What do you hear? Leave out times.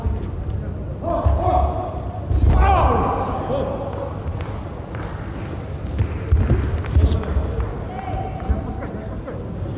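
Judo bout on a tatami: voices shouting out in short calls, over dull thuds of the fighters' feet and bodies on the mat.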